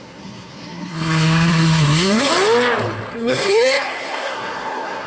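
Sports car engine revving: after a short quiet start it comes in loud and steady, then climbs and drops in pitch twice, and holds a high pitch that slowly sinks near the end.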